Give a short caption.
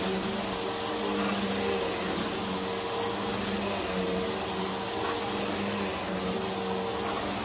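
Vacuum cleaner running steadily as it is pushed back and forth over carpet: a constant high whine over the motor's hum.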